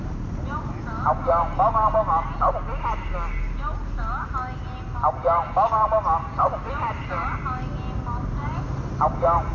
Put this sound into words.
Speech > Solo speech
Hồng Giòn Bao Ngon Bao Ngọt Mỗi 1 Ký 20 Ngàn
Man sell hồng say 'Hồng giòn bao ngon, bao ngọt, mỗi 1 ký 20 ngàn. Reoord use iPhone 7 Plus smart phone 2026.01.14 17:05
business, fruit, male, man, sell, viet, voice